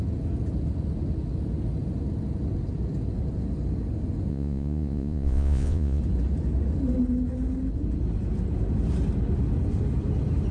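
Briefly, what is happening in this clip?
Airliner cabin noise during landing: a steady low rumble of engines and airflow.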